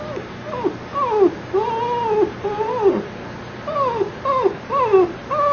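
A dog shut in a wire crate whining and howling: a run of about nine short, wavering cries that each slide down in pitch. The last cry is the longest, drawn out and falling.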